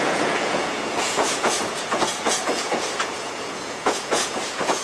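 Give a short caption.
Freight train led by an ED76 electric locomotive, pulling in to stop at the station.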